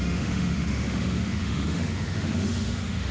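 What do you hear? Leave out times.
KTM motorcycle engine running as the bike rides at low speed through a concrete parking garage, its pitch rising several times as it accelerates.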